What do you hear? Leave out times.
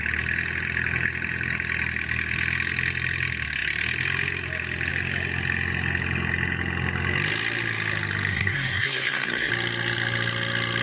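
Antique tractor engine running steadily and loudly, its pitch stepping up and down several times as the revs change.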